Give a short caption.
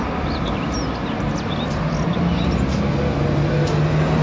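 Double-decker city bus running on a street, amid traffic noise.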